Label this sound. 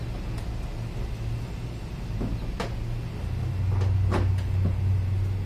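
turn signal lamp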